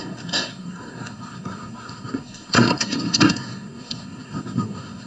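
Wooden coloured pencils being handled and set down on paper, knocking lightly against one another in a few short clicks, the loudest cluster about two and a half seconds in.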